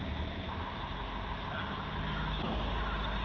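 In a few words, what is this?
crossing bell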